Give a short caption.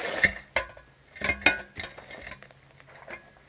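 Irregular metallic clanks and clicks from a manual tire changer as its steel bar is levered around the rim of a heavy truck tire.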